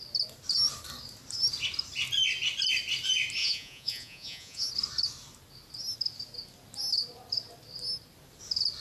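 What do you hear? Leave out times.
Red-vented bulbul nestlings begging at the nest, two bursts of high, rapid chattering calls, over a steady series of short high chirps that runs throughout.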